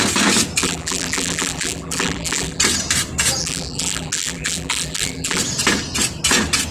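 Brush strokes scrubbing dust off the circuit boards and sheet-metal chassis of an opened LCD monitor: a quick, irregular run of short, scratchy swipes, a few a second.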